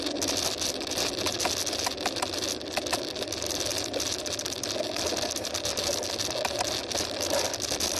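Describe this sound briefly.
Mountain bike riding fast over a dirt forest track: a steady rushing noise with frequent small rattles and knocks from the rough surface.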